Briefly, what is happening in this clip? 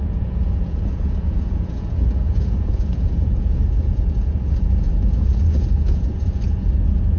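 Steady low rumble of a car on the move, its engine and tyres on a snow-covered road.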